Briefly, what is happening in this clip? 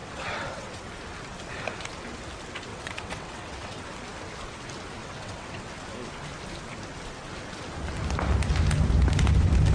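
Steady rain falling.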